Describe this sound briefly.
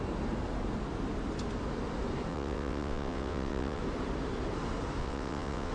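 Steady rushing cabin noise of a flying RAF Voyager tanker aircraft, its jet engines and airflow heard from inside.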